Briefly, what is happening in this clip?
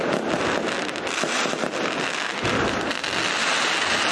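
Aerial fireworks going off in a dense, continuous barrage of rapid bangs and crackling.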